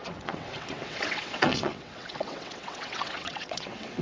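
Water splashing and knocking as a hooked pike is scooped into a landing net beside a boat and brought aboard, the loudest splash coming about one and a half seconds in.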